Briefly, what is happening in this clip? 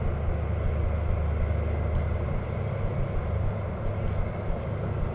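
Diesel train engine running hard for a long stretch.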